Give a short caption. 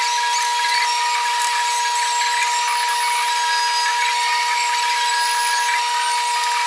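A cloth rag scrubbing and wiping the painted metal head of a milling machine, a continuous scratchy rubbing, with a couple of sharp clicks. A steady high whine at one pitch runs underneath.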